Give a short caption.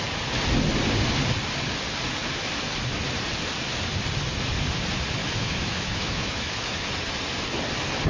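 Heavy thunderstorm rain pouring steadily onto pavement and parked vehicles.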